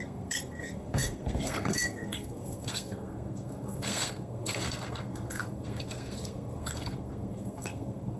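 Close-up eating of chicken wings and curly fries: food handled and chewed, with a few sharp knocks and clicks of dishes, the loudest about one and a half seconds in.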